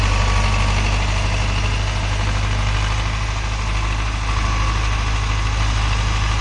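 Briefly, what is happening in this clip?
Tractor engine running steadily while pulling a plough, getting quieter as the tractor drives away.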